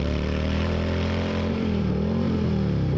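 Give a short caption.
Bagger motorcycle engine held at high revs in a stationary rear-tire burnout, spinning a worn-out rear tire. The engine pitch drops and climbs back up several times, as on upshifts toward sixth gear.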